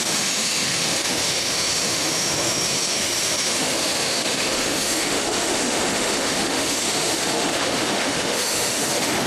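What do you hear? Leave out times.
Freight cars (tank cars and open-top cars) rolling past at speed: a steady noise of steel wheels on rail, with a thin high squeal from the wheels on the curve.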